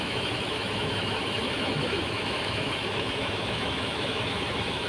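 Rear-mounted diesel engine of an intercity bus idling steadily, heard up close through the open engine bay. It runs normally, an unpleasant engine noise having just been repaired.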